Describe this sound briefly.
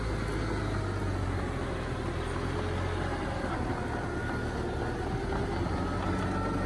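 Diesel engines of heavy earthmoving machinery, a bulldozer and dump trucks, running with a deep steady rumble, their engine pitch rising and falling repeatedly as they work.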